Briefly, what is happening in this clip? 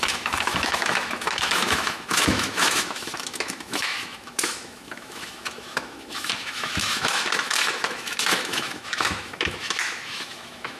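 Plastic bags crinkling and clicking as they are handled.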